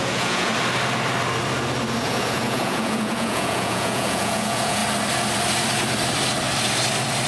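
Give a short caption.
Diesel-hauled train passing close by: a steady locomotive engine drone over the rumble of the rolling train.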